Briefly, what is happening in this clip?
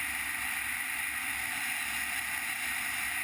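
Steady, loud wind noise of wingsuit freefall: the rushing air buffets a helmet-mounted camera's microphone, with a gusty low rumble underneath.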